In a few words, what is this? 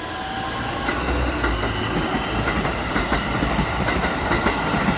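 train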